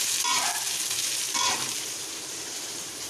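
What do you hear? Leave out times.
Potatoes, tomatoes, lentils and rice frying in oil in a steel kadai, stirred with a metal spatula.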